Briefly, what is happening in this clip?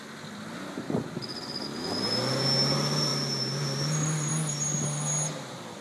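Daihatsu Feroza 4x4's four-cylinder engine revving hard under load as it climbs a steep dirt bank, the tyres spinning in loose dirt.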